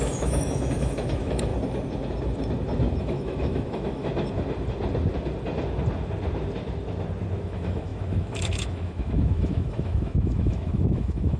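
Distant train running across a steel girder railway bridge: a steady rumble of wheels on the bridge, with louder low rumbles near the end.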